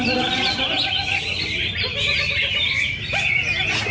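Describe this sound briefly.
Caged contest songbirds, among them green leafbirds (cucak hijau), chirping and whistling in a dense, overlapping chorus.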